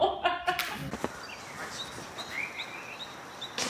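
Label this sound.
voice, bird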